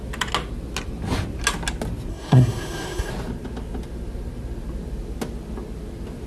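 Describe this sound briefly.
Wooden dresser drawer being handled, opened and pushed shut: a string of clicks and knocks from the metal drawer pulls and the wood.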